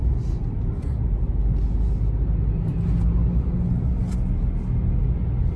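Steady low rumble of engine and road noise heard inside the cab of a Ford Ranger pickup on the move.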